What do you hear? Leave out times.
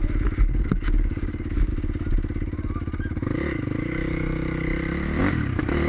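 Dirt bike engine riding a motocross track.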